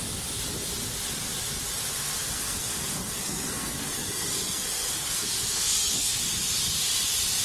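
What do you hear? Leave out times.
Jet engines of a twin-engine widebody airliner running at taxi power: a steady rushing whine with a low rumble underneath.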